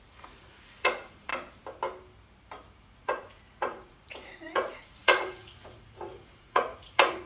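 Wooden spoon knocking against a black cooking pot while stirring melting butter: about fifteen sharp knocks, roughly two a second and unevenly spaced, each with a brief metallic ring from the pot. A real racket.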